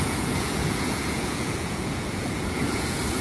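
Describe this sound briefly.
Big ocean surf breaking and washing in, a steady rushing noise that gradually fades, with wind on the microphone.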